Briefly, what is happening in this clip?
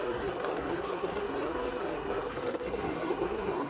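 Volvo diesel truck engine running on a test bench.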